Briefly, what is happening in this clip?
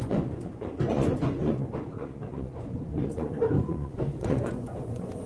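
Limited express train rolling through the station, its wheels rumbling and clacking irregularly over rail joints and points.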